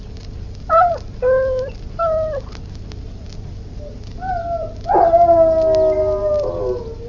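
Irish wolfhound giving three short whining calls, then a brief call and one long howl that sags in pitch as it ends.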